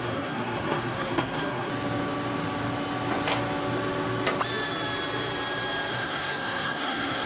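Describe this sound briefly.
Pneumatic air drill whining at a steady high pitch in three long runs, drilling through pilot holes in an aluminium wing skin into the wing spar. Each run ends with the pitch sagging briefly before the drill stops.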